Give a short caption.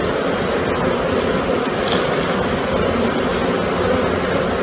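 Many honeybees on the exposed frames of an open hive buzzing in a steady, even hum.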